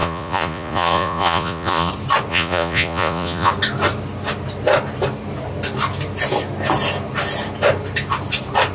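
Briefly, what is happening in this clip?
Close-miked eating of stir-fried ramen noodles with bean sprouts: wet chewing, smacking and slurping in quick, irregular clicks, with chopsticks picking noodles from the pan.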